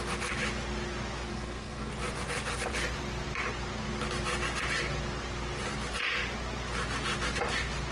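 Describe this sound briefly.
Knife slicing red onion on a cutting board: a handful of sharp, unevenly spaced knocks of the blade meeting the board, slow and unhurried, with softer rubbing and ticking between strokes.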